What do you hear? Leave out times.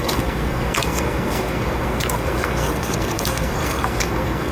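Blended bag ice being bitten and crunched in the mouth: a handful of sharp, separate crunches.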